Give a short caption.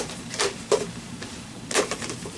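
Three light-up juggling clubs being juggled, smacking into the hands as they are caught.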